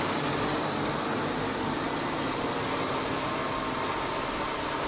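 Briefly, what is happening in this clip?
Ploeger AT4103 self-propelled manure applicator with a Tebbe spreader running: a steady, dense mix of diesel engine and spreader machinery. It grows slightly louder.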